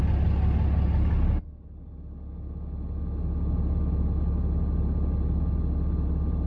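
Pickup truck engine idling, heard from inside the cab. Outside noise comes in over it through the open driver's door until, about a second in, the door shuts and the noise cuts off suddenly, leaving the steady low idle.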